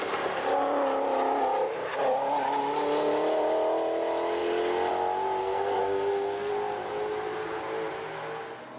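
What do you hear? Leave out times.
American V8 muscle and sports cars (Chevrolet Corvette C6, Ford Mustang, Chevrolet Camaro) accelerating hard on track, engines revving up through the gears in three separate passes.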